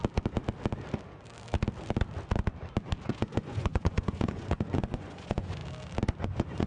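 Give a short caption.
Fireworks on a table going off together after catching fire.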